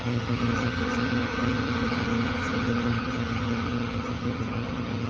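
Liebert condenser fan, driven by a variable-speed single-phase motor, running loud and steady: a low hum with several steady whining tones above it from the motor's bad bearings.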